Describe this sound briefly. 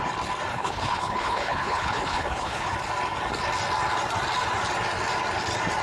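Steam road engine running at rest, a steady mechanical noise.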